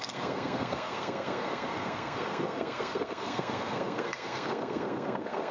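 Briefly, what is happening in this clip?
Fire engine running steadily beside the hose bed: a constant mechanical drone with a faint steady whine over it.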